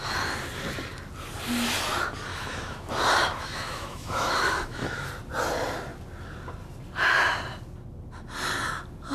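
A woman's heavy breathing in short audible gasps, about one a second, the breathing of sexual arousal.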